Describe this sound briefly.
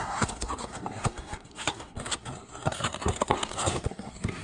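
Crinkling, tearing and clicking of 2018 Topps Chrome baseball card packaging being cut open and handled: a run of irregular crackles and rustles.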